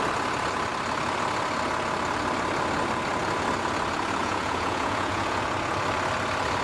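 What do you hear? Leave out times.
Diesel engine of a 2008 International 7400 plow truck idling steadily.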